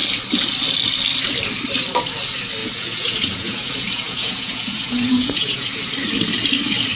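Faucet running steadily into a sink, the stream splashing over a hand and a Shih tzu puppy's wet fur as it is rinsed.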